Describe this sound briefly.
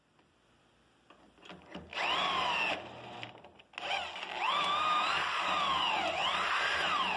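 Handheld electric drill boring through a drilling jig into the edge of a furniture panel. It runs in several long bursts, with the motor pitch rising and falling as the bit loads up and frees.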